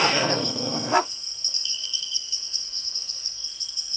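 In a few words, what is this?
insects and animals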